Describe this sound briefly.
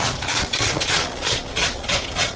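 A printed paper sheet being torn by hand along its edge, in a quick series of short rips.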